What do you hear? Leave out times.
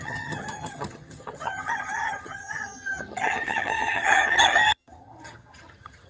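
Gamefowl roosters crowing, one long crow after another, some overlapping, with short breaks.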